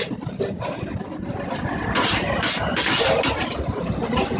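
Chopped shawarma meat being scraped and dropped onto a flatbread, with a few short, loud scraping clatters about two to three seconds in, over a steady low background rumble.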